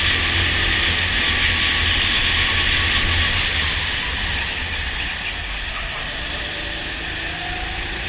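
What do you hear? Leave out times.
Racing go-kart's motor heard from an onboard camera, its pitch rising as the kart speeds up and falling again into the corners, over a steady rush of wind and tyre noise.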